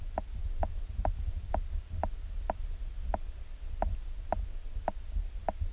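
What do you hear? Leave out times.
Stream water heard from a submerged camera: a steady low rumble of flowing water.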